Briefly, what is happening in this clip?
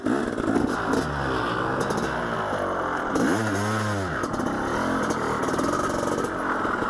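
1991 Honda CR500 two-stroke dirt bike engine revving as it is ridden along a trail, its pitch rising and falling with the throttle.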